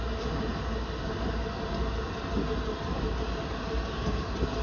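The Flying Scotsman, an LNER A3 Pacific steam locomotive, rolling slowly tender-first past at close range as it reverses: a steady rumble of the moving engine with no exhaust beat.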